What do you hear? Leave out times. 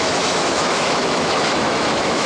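Boeing 747-8F freighter on landing approach, its four GEnx turbofan engines growing louder as it comes in low and passes close.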